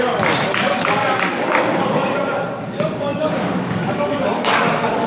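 A basketball bouncing on a hardwood gym floor in irregular dribbles and bounces during play, with players' voices in the background.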